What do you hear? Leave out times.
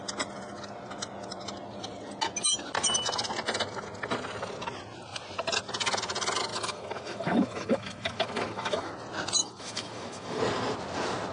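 Hand tools and steel parts clinking, rattling and scraping as the lathe's single-phase motor is worked loose from its pivoting mount and drive belts.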